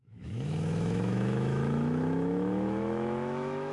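A car engine revving up in one long pull, its pitch climbing steadily from about half a second in and dropping away right at the end.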